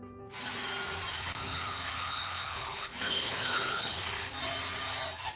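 Handheld electric power tool cutting through a rubber tyre: a loud, steady buzz with a faint whine that starts about half a second in, dips briefly about three seconds in, and stops about a second before the end.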